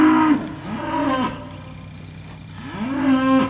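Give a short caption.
Steers mooing over and over.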